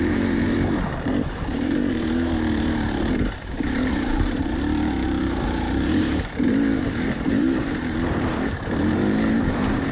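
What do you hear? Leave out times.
KTM 300 two-stroke dirt bike engine running under load on a trail.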